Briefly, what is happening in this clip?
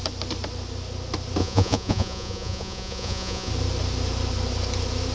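A cloud of Carniolan honeybees buzzing in a steady drone as they fly around an open hive, stirred up after being shaken out of their package.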